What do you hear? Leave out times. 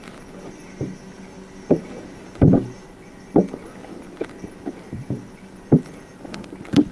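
An irregular series of short, sharp knocks and taps at uneven spacing over a faint steady hum.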